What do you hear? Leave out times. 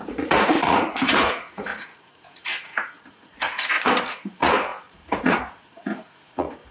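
White plastic filter housings of a reverse osmosis water filter being handled and screwed onto the filter head.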